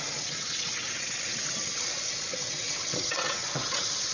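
Hot water running from a kitchen tap into a cast-iron skillet in the sink and splashing, rinsing the grease off browned ground beef. There are a couple of short knocks a little over three and about four seconds in.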